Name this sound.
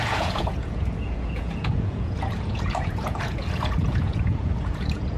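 water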